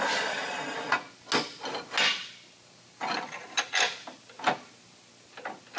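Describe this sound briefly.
Steel bearing-puller parts being handled and fitted: scattered metal clicks and knocks.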